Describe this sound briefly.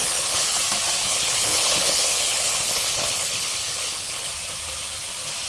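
Beef chili sambal sizzling in oil in a wok while a metal slotted spatula stirs it, with scrapes and clicks against the pan.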